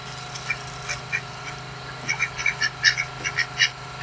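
Domestic ducks giving short, quick quacking calls: a few scattered at first, then a rapid run of them in the second half.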